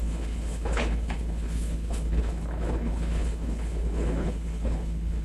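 Steady low hum under scattered rustling and a few light knocks as a person shifts and settles onto a padded massage table.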